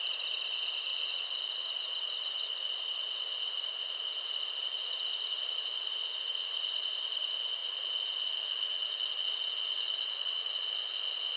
한밤중 곤충들 Midnight Insect-life
8월의 한밤줄 소리...
Chuncheon, Gangwon-do, South Korea, 22 August 2018